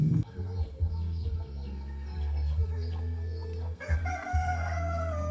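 Chickens calling: a run of short, high, falling peeps, and one long call about three and a half seconds in, over a steady low hum.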